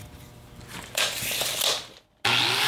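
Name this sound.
biscuit joiner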